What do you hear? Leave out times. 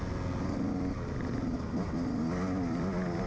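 Enduro motorcycle engine under way off-road, its pitch rising and falling as the rider works the throttle and gears, with a few brief drops when the throttle is closed.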